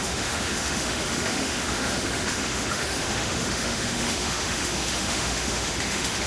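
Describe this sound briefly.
Steady rush of moving water, an even splashing hiss with no break.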